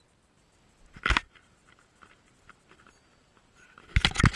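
Handling noise on an action camera: a single knock about a second in, then a quick run of several loud, irregular knocks and rubs near the end as fingers touch the camera.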